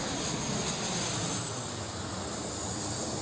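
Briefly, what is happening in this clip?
Aircraft engines of an airliner passing by, the tone sweeping down and back up as it goes past.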